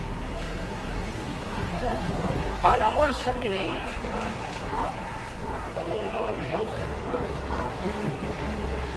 Speech > Conversation / Crowd
Vendedores mercado centro historico San Salvador
Vocal and ambient sound. Different street vendors offering chocobanano and other local products in the dissapeared market in the historic centre of San Salvador.
el, salvador, recording, ambient, san, field, central, street, america, vendors